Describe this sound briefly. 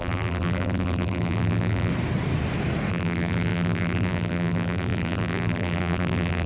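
Steady city street traffic noise: motorbikes and cars passing with a continuous low rumble.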